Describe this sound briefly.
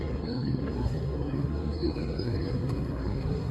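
Freight train of loaded open wagons rolling past: a steady rumble of steel wheels on the rails, with a faint high wheel squeal.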